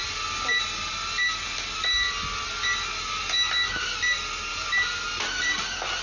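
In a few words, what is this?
drone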